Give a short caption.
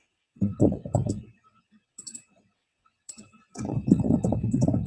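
Computer mouse clicks and typing on a keyboard: a few scattered clicks.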